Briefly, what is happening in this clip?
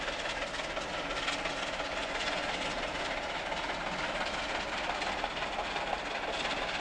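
Bulleid Battle of Britain class three-cylinder steam locomotive 34067 Tangmere working hard with a long train, its exhaust beating rapidly and growing steadily louder as it approaches.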